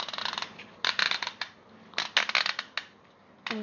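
Small tripod being handled and adjusted, its legs and joints clicking and rattling in three short bursts of quick clicks.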